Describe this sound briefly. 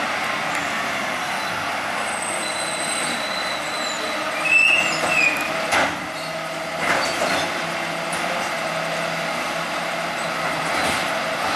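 Volvo side-loading garbage truck running while its automated arm lifts and tips a wheelie bin, the hydraulics whining up and down in pitch. After a cut, a quieter truck engine runs at the kerb.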